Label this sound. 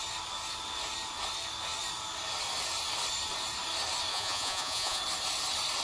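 electric shaver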